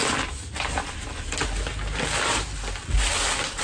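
Padded paper mailer envelope being slit open with a knife: crinkling and tearing of the packaging in several bursts, the loudest at the start, with a dull bump about three seconds in.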